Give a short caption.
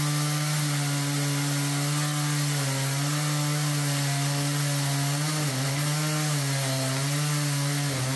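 Chainsaw running at high revs while cutting into a wooden beam, with a steady high-pitched engine note.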